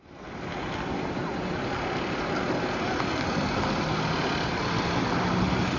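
Small hatchback car driving and turning on open ground, its engine hum mixed with steady outdoor rushing noise. The sound cuts in a moment after the start and holds steady.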